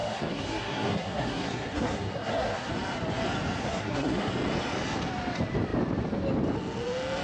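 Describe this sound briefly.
Wind rushing over the microphone and the whine of a Sur-Ron electric dirt bike's motor. The whine wavers up and down in pitch as the bike speeds up and slows.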